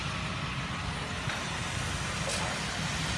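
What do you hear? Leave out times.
Hitachi Zaxis 350 tracked excavator's diesel engine running steadily as a low, even drone, with a few short sharp knocks.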